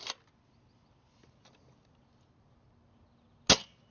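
Adventure Force Nexus Pro spring-powered foam-dart blaster firing one half-length dart: a single sharp, loud crack near the end, with a brief quieter clatter just after the start. The shot clocks a low 82 fps on the chronograph, which the shooter calls not great.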